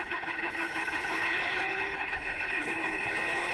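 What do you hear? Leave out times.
Electric go-kart's motor whine, heard on board. Its pitch rises and falls again and again with the kart's speed, with a steadier higher whine above it.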